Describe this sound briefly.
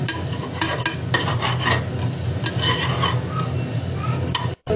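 Perforated metal spatula stirring and scraping onion-tomato masala around a metal pot, with frequent clicks of metal on metal over a light frying sizzle. The masala is being sautéed with freshly added chilli powder.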